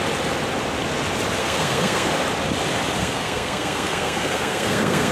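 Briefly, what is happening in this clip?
Steady rush of wind and water: waves washing against the shore, with wind buffeting the microphone.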